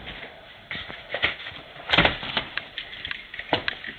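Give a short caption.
A large paper map being handled and opened.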